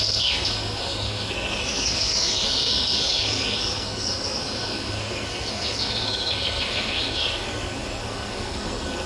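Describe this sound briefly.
Songbirds singing.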